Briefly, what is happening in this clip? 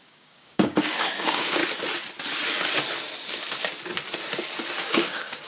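Rustling and crinkling of bubble-wrap and cardboard packaging as a camera is pulled out of its box.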